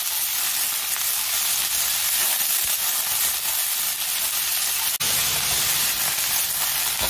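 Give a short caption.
Bean sprouts sizzling in hot oil in a wok as they are stir-fried and tossed until soft.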